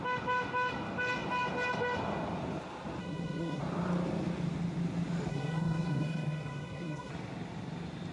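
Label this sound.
vehicle horn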